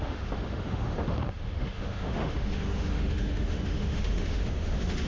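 Inside a moving bus: the engine gives a steady low rumble, with wind noise from the open windows and loose parts of the cabin rattling now and then.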